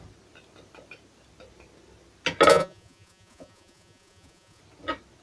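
Scattered faint clicks of hands working raw chicken, with one loud short clack about two and a half seconds in as a steel kitchen knife is set down on a granite countertop, and a smaller knock about five seconds in.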